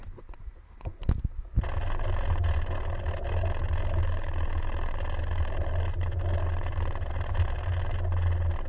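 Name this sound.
jet ski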